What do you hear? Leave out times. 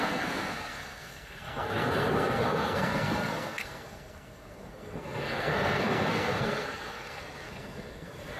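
Sea waves washing onto a beach.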